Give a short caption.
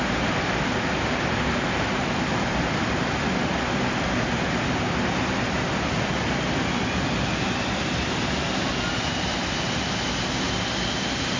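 Steady rush of wind and engine noise inside a C-17 transport's cargo hold with the paratroop doors open in flight.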